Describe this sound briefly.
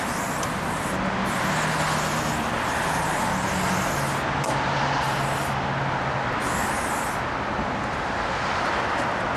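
Aerosol spray-paint can hissing in on-and-off bursts over steady street traffic noise.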